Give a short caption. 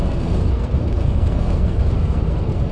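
Cabin noise inside an Embraer ERJ-145 regional jet landing: a steady low rumble of airflow and its rear-mounted Rolls-Royce AE 3007 turbofans.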